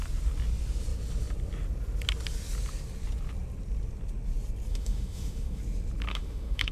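CSX double-stack intermodal freight train rolling past: a steady low rumble mixed with wind on the microphone, with a few short clicks.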